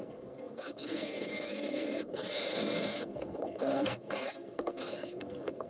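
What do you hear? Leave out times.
Cordless drill driving screws into a metal seat fitting.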